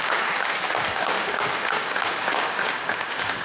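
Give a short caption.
Audience applauding.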